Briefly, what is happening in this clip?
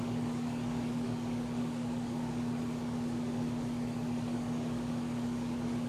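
Steady electrical mains hum, a constant low buzz with its strongest pitch near 240 Hz, over an even hiss like room ventilation. It does not change as the model locomotives draw closer.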